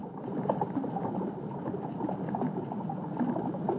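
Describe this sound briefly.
Steady, muffled underwater water ambience.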